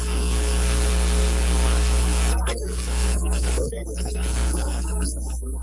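Loud, steady electrical mains hum with a buzzy stack of overtones running through the recording, dipping briefly a few times.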